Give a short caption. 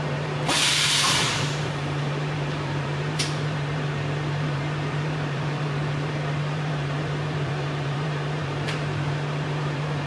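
High-frequency plastic sealing machine humming steadily.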